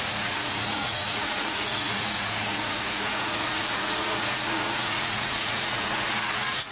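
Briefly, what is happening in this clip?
Angle grinder with a red abrasive disc running against the edge of a granite countertop.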